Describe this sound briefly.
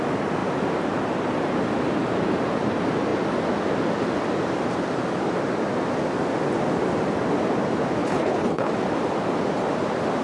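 Sea surf breaking on a sandy beach: a steady, even wash of waves.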